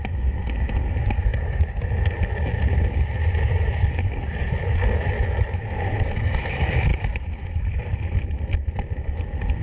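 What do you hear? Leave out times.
Ride-on miniature railway train running along the track, heard from a wagon: a steady low rumble of wheels on rail.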